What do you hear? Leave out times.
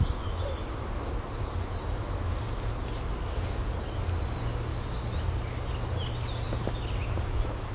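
Several songbirds singing and calling in woodland, with short chirps and trills throughout. A steady low rumble of noise on the microphone runs underneath.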